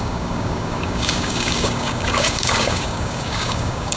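Water splashing irregularly at the surface, starting about a second in, as a small hooked bass thrashes while it is reeled in, over a steady low rumble of wind on the microphone.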